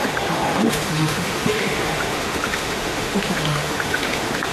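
Giant panda chewing and snapping bamboo: irregular small crunching clicks over a low hiss.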